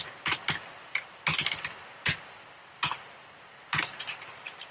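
Typing on a computer keyboard: about ten faint keystrokes tapped irregularly, with short pauses between them.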